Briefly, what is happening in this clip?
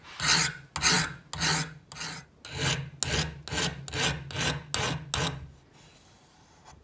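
Hand files rasping across the steel of an old HAZET open-ended wrench held in a vise, first a flat file and later a round file.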